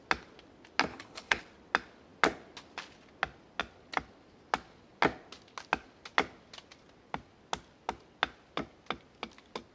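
A small axe chopping a point onto a wooden stake laid against a log: a fast, fairly even run of sharp wooden chops, about two to three a second.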